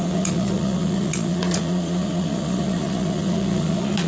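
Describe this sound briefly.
Industrial lockstitch sewing machine's motor humming steadily, with a few sharp clicks and two brief rustling bursts as denim is handled at the machine.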